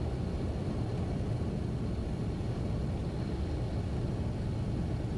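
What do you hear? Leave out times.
Jet airliner's engines at takeoff power heard from inside the cabin: a loud, steady low rumble through the takeoff roll and climb-out.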